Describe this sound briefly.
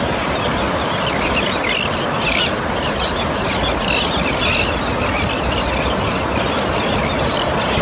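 A flock of terns giving many short, high calls over the steady rush of ocean surf.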